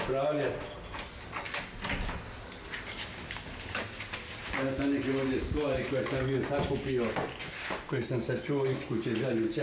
Dubrovnik, July 1992, climbing up the city bell tower - towards the end of war
Tonci Krasovac(73)leading us towards the top of the city bell tower and showing damages made by frequent shelling; by family tradition responsible for bells and the town clock, both wound up manually, he did it every day during the siege notwhistanding danger, his angina pectoris, one lost kidney and destroyed home. His bells and the local radio were the only sounds to be heard in the town without electricity -besides the sounds of bombardment. Kept spirits high.